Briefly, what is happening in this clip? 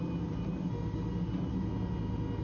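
Cat 305.5E2 mini excavator working, its diesel engine running steadily under load with a constant whine. A few short knocks are scattered through it.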